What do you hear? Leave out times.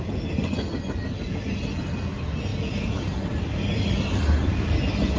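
Freight train's double-stack intermodal well cars rolling past, steel wheels rumbling and clicking on the rails, growing steadily louder.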